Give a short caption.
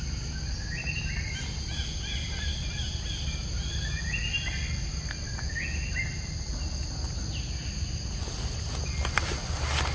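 Forest ambience: a steady high-pitched insect drone.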